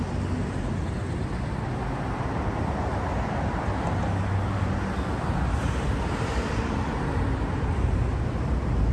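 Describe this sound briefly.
Road traffic on a multi-lane city street: cars driving past close by, a steady rush of tyres and engines that swells a couple of times as vehicles go by.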